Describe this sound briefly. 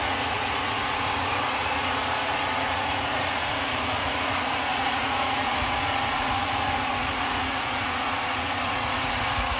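Sawmill machinery running with a steady hum.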